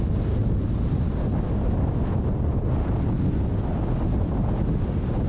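Strong storm wind buffeting the camera's microphone: a loud, steady rumble.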